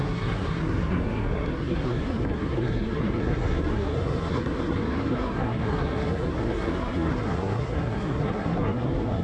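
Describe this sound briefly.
KTM RC 200's single-cylinder four-stroke engine running steadily as the motorcycle rolls slowly through town traffic.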